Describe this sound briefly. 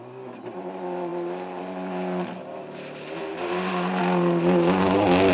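Subaru Impreza rally car's turbocharged flat-four engine driven hard past on a muddy stage.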